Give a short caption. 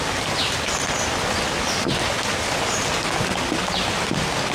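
Water splashing and slapping as fish thrash at a pond's surface.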